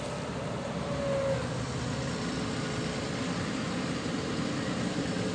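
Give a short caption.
Case Puma 240 tractor's six-cylinder diesel engine running under load as it pulls a Massey Ferguson baler.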